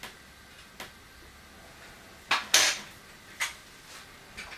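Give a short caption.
Clicks and clacks from an air rifle being handled and readied for a shot.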